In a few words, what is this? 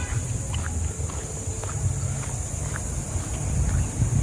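footsteps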